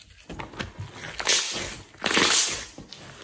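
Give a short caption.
Hands squeezing, folding and stretching a large batch of sticky mixed slime, giving a run of wet clicks and pops with squelching.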